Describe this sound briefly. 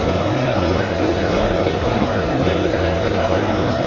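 Doosan DBC 130 CNC horizontal boring mill running under power: a steady mechanical hum with several steady tones.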